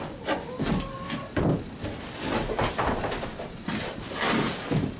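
A rigid fiberglass rear bumper cover being turned over on a wooden workbench: scraping and a string of knocks as the shell shifts against the wood.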